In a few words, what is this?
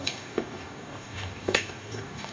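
cutlery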